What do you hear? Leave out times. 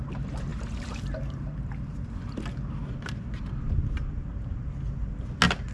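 Water lapping and sloshing against a plastic kayak hull.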